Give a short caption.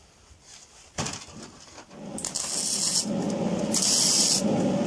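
Electric arc welding on steel scrollwork.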